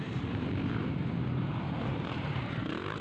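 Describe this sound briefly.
Motocross dirt bike engine running hard as the bike races along the dirt track.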